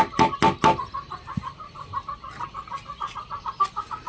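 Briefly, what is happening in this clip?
Chicken clucking.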